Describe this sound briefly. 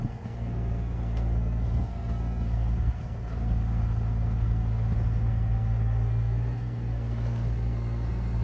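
Amphibious excavator's engine running steadily under work, a constant low hum with a few brief dips in level.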